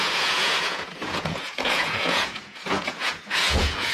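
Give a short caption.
Polystyrene foam packing inserts being worked out of a cardboard box: scraping, rustling and squeaking of foam against cardboard.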